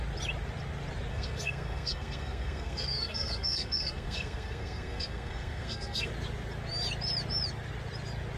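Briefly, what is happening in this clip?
Vinous-throated parrotbills calling: scattered short high chirps and several quick runs of three or four arched notes.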